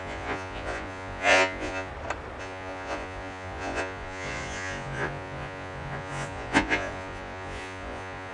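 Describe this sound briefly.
Handling sounds of metal hurricane oil lanterns on a wooden counter.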